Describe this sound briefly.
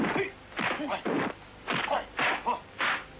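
Kung fu fight soundtrack.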